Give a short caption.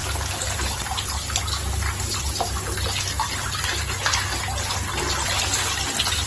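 Handheld shower head running, its spray hissing steadily onto a wet cat's fur and splashing into a plastic basin, with a steady low hum underneath.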